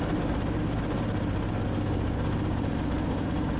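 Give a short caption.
Bawad long-tail mud motor running steadily under load as it drives a flat-bottomed boat through dense cattails, its engine note holding even throughout.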